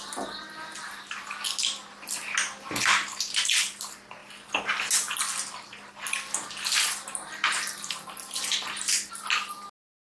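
Eating sounds of two people eating rice, dal and vegetable curry by hand: irregular clicks and smacks from chewing and from fingers mixing the rice. A faint steady hum runs underneath, and the sound cuts out briefly near the end.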